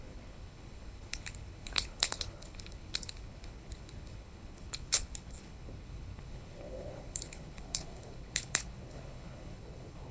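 Cooked shrimp shells being cracked and peeled by fingers: scattered sharp clicks and crinkles, the loudest about two seconds in, around five seconds and twice near nine seconds.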